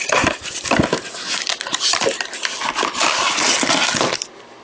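Trading card packs being handled and opened: crinkling of wrappers with scattered sharp clicks and taps, stopping about half a second before the end.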